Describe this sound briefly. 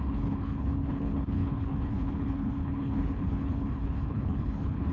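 Cabin running noise of a JR East E5 series Shinkansen (Mitsubishi IGBT traction equipment) travelling at speed: a steady low rumble of wheels and rushing air, with steady humming tones.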